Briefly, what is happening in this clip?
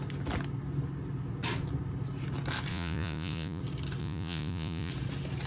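Scattered clicks and a sharp knock of cookware being handled.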